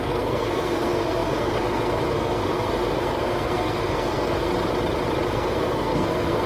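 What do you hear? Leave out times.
Steady idling engine drone at an even level.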